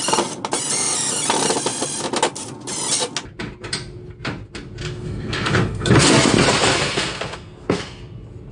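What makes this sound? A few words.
impact driver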